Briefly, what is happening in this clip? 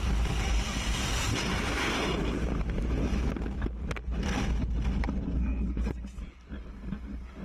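Loud wind buffeting the microphone as a paratrooper drops out of a C-130 Hercules's door, with a heavy low rumble.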